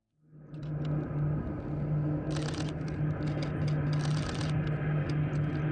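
Steady drone of a formation of KT-1B Wongbee turboprop trainers approaching, with a constant low hum, fading in after about half a second of silence. Two brief bursts of hiss about two and a half and four seconds in.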